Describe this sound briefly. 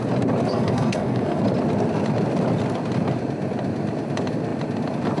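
Safari 4x4 vehicle driving along a rough dirt track.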